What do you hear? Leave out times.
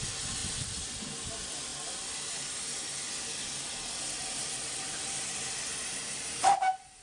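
Narrow-gauge Beyer Peacock 0-6-0 tank locomotive 'The Earl' standing in steam, hissing steadily.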